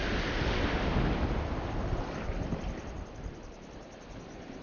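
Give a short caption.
Surf washing on the shore with wind rumbling on the microphone.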